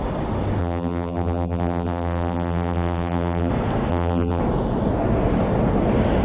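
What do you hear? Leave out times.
Highway traffic going by.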